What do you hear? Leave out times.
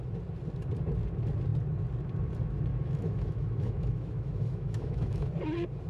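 Car interior road and engine noise at steady driving speed.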